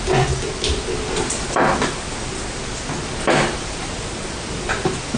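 Sausage stuffer knocking three times, about a second and a half apart, while a sheep casing is filled from its horn, with a few fainter clicks near the end.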